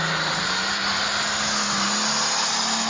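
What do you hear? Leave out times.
Suzuki Samurai's swapped-in 2.5-litre turbodiesel engine revving hard under load as the truck claws up a steep slope.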